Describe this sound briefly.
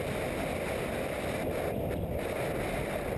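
Steady rush of airflow and motor noise heard through a GoPro riding on a Skywalker 1900 FPV plane in flight. The upper part of the noise dips briefly a few times.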